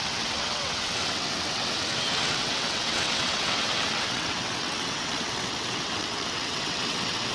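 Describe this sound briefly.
Waterfall rushing steadily, an even roar of falling water.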